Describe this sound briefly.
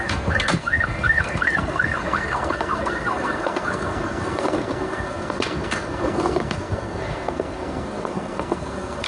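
Skateboard wheels rolling on concrete, with sharp clacks of the board being popped and landed in flat-ground tricks.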